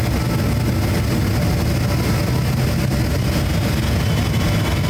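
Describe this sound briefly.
Steady cabin roar of a Boeing 777-300ER on approach, heard from a window seat: the GE90 turbofans and airflow make an even, low-weighted rumble.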